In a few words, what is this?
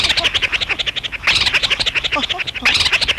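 rattle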